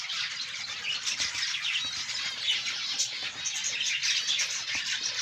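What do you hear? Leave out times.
A colony of caged zebra finches calling: many short, high calls overlap into a steady chatter.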